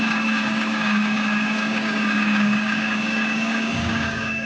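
Electric mixer grinder running steadily at full speed with a constant motor whine, grinding onion and green chillies into a paste in its steel jar.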